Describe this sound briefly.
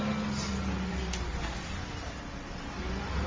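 Alexander Dennis Enviro 300 bus with a MAN diesel engine, heard while it is driven: the engine note rises and falls with the revs over a loud, steady drone from the engine cooling fan. The bus sounds poorly.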